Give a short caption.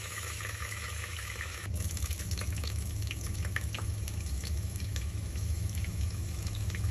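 Bay leaves, sliced onion and dried red chillies sizzling in hot oil in a non-stick pot, with a steady frying hiss. A silicone spatula stirs them now and then, adding small scraping clicks.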